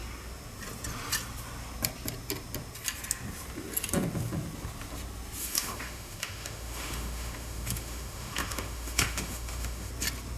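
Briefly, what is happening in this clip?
Scattered small clicks and taps of tools and parts being handled while a smartphone is taken apart, with a few sharper clicks standing out, over a faint low hum.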